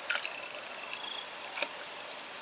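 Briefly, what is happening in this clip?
Insects calling in a steady, high-pitched drone, with a few faint short chirps over it.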